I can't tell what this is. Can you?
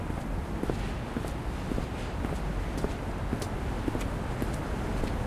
Walking into Chambers Street Station as a Train Arrives (NYC Subway)
Walking into Chambers Street Station as a train arrives (possibly a 3-train). NYC Subway.
*If an MTA announcement is included in this recording, rights to use the announcement portion of this audio may need to be obtained from the MTA and clearance from the individual making the announcement.
mta, new-york, station